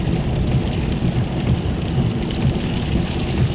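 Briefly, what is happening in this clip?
Heavy rain pattering on a car's roof and windscreen, heard inside the cabin, over a steady low rumble of tyres on a wet motorway.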